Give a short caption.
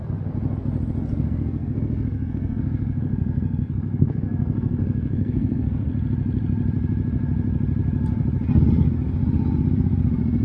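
Ducati XDiavel S motorcycle engine running under way.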